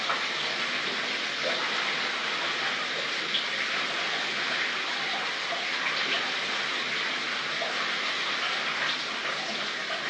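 Shower water running, a steady even spray with no break.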